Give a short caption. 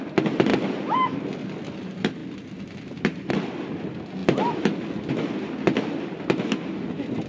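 Fireworks display: aerial shells bursting, a string of sharp bangs and crackles at irregular intervals, about a dozen in all.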